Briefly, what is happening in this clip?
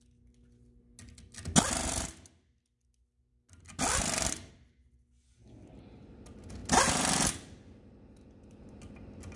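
Cordless power driver on a long socket extension running bolts into the cast-iron drive plate of a Ranger gear pump, one bolt at a time.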